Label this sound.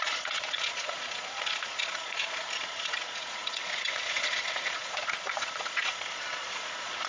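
electric screwdriver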